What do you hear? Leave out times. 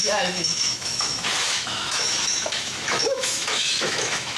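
Metal clattering and clinking of hospital bed frames, side rails and equipment as a patient is moved between beds, with short stretches of voices in between.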